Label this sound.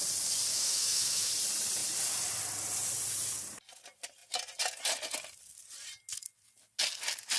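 gravel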